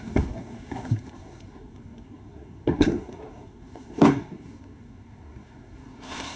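Handling sounds from unpacking a 3D printer and its cardboard box: two sharp knocks, the louder about four seconds in, then a short rustle of packaging near the end.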